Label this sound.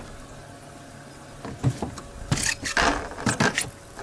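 boat deck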